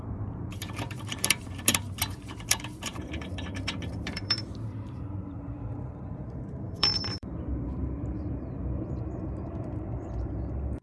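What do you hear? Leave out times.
Metal wheel bolts and hand tools clinking and clicking as a car wheel is bolted onto its hub, over a steady low rumble.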